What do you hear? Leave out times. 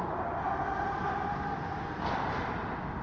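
Ice hockey rink during play: a steady wash of rink noise broken by a few sharp thuds and knocks.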